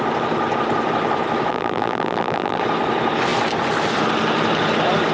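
A fishing boat's engine running steadily: an even, unbroken drone with a constant hum.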